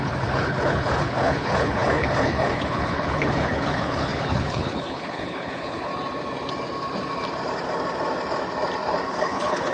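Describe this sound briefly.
Heavy diesel engine of a multi-axle off-road trial truck working under load through rough ground.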